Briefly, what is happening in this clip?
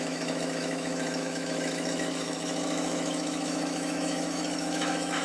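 UZAM-412 four-cylinder engine of a homemade pickup idling steadily.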